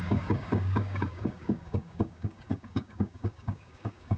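Hand screwdriver turning a small screw into a cast-iron firebox, giving a faint, even run of clicks, about four a second.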